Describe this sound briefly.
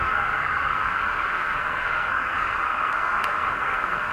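Bachmann Blue Pullman model train running along the layout track: a steady hiss with a few faint ticks.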